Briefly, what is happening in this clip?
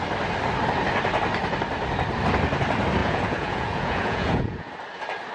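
WDG-4D diesel locomotive's multi-tone horn blowing one long continuous blast as it approaches.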